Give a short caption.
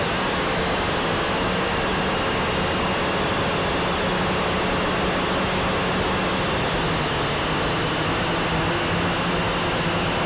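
Small drone's electric motors and propellers buzzing steadily and loudly, their pitch wavering slightly as it flies, heard close up through the aircraft's own onboard camera microphone.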